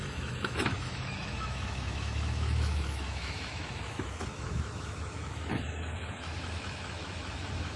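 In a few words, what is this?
truck engine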